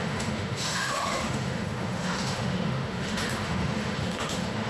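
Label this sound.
pouring water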